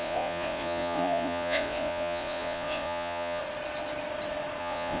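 Flux crackling in small, irregular ticks as a soldering iron tip tins the interposer pads on an iPhone 11 logic board, over a faint steady hum.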